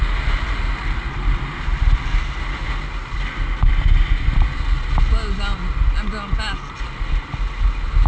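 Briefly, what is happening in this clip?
Wind buffeting the microphone of a head-mounted camera while skiing downhill, a gusty rumble that swells and falls with speed, over the hiss of skis sliding on packed snow.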